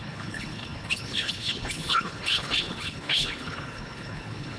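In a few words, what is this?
animal call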